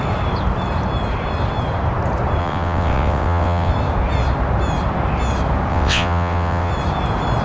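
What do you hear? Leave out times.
Wild birds calling around a backyard feeder.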